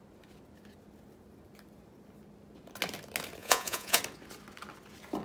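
A deck of oracle cards being riffle-shuffled by hand. After a quiet pause, about two and a half seconds in, comes a rapid clicking flutter of cards falling together, and then a few softer clicks as the deck is squared up near the end.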